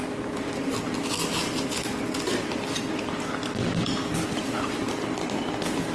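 A blade slitting the seal sticker on a cardboard box, then the box being handled and opened: light scrapes and clicks, with a louder knock about three and a half seconds in.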